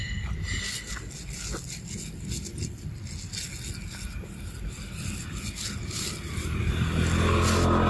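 An engine vehicle passing close by: its engine sound swells up over a couple of seconds, peaks, and fades near the end. A few faint clicks are heard earlier.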